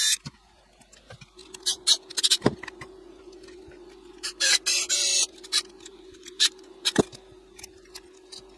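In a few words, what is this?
electric screwdriver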